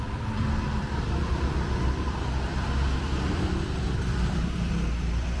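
Street traffic: vehicle engines running close by, a steady low rumble, with voices faintly in the background.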